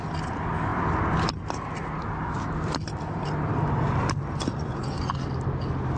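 A motor vehicle's engine running steadily with a low hum, a little louder from about halfway through. Five sharp clicks come about every second and a half as hardened black muck is broken off a recovered car part on the concrete.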